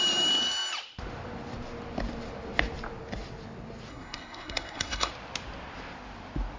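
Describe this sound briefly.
Ridgid cordless drill running with a steady high whine while boring holes through a fabric tool bag.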